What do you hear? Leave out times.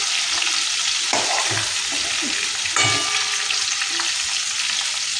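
Marinated prawns frying in hot oil in a steel kadai, a steady sizzling hiss as they are turned with a metal spatula.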